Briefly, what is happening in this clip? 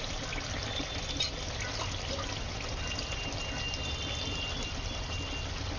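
Thick masala gravy of goat liver bubbling in an aluminium pot on a gas stove while a spoon stirs through it, with light scraping ticks over a steady low rumbling hiss.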